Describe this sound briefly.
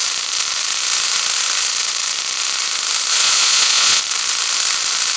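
MIG welding arc burning continuously on an uphill vertical weld on steel plate: a steady, unbroken crackle and hiss.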